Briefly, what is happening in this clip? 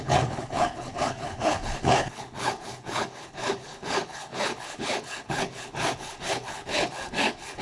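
Hand saw cutting tenon cheeks into a hardwood transom board, with rhythmic back-and-forth rasping strokes.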